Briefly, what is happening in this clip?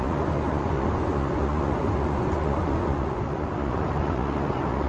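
Steady cabin noise inside a Boeing 777 airliner in flight: an even, deep rush of airflow and engine noise with no breaks. It gets slightly louder late on.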